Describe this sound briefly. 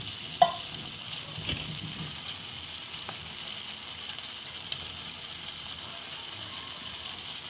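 Spatula stirring and scraping in a metal wok of mussels and tofu.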